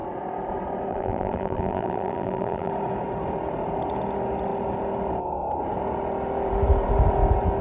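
A 3D-printed 1/8-scale RC model of a Land Rover Discovery 5 crawling through deep snow, giving a steady drone that grows a little louder. There is a low rumble about six and a half seconds in.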